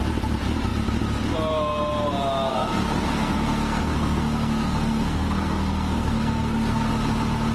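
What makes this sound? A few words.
UTV engine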